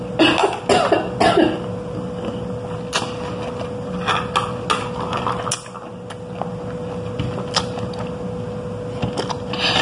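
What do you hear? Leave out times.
Metal spoon clinking and scraping against a glass plate while scooping up pomegranate seeds, in many sharp clicks.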